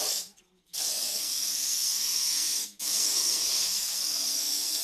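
Compressed-air gravity-feed spray gun hissing steadily as it sprays primer. It cuts off for about half a second near the start and stops again for a moment about three seconds in.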